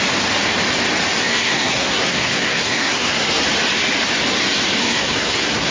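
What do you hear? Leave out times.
Freight train of tank cars rolling past: steady, loud noise of steel wheels on the rails, with some clicking over rail joints.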